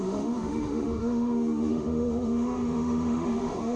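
Dirt bike engine running at fairly steady revs under way, its pitch wavering slightly with small throttle changes, heard close-up from the bike.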